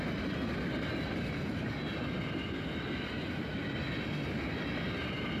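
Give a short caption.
Canadian National mixed freight train's cars rolling past at close range: a steady heavy rumble of steel wheels on rail, with a continuous high-pitched squeal from the wheels.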